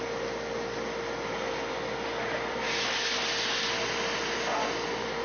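Gloved fingers rubbing over aluminium radiator fins, spreading thermal grease to seat a temperature sensor: a rubbing scrape lasting about a second, starting about three seconds in, over a steady room hum with a faint steady tone.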